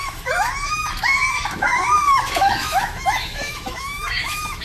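Rottweiler puppies whimpering: a steady run of short, high whines that rise and fall, several puppies overlapping.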